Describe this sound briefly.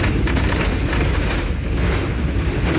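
MAZ-203 city bus heard from inside the passenger cabin while it drives: a steady low engine and road rumble.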